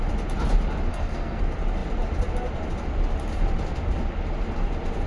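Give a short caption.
Steady rumble and road noise of a moving vehicle, heard from on board, deepest at the very bottom.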